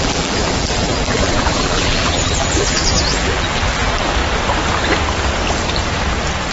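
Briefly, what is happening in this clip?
Lakeshore ambience: small waves lapping, with wind rumbling on the microphone and a few short high chirps.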